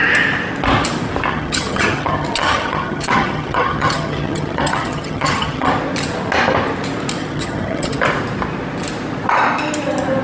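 Wooden rolling pin rolling dough out on a wooden chopping board, knocking sharply against the board at irregular intervals, roughly one or two a second. The loudest knock comes near the end, as the pin is set down.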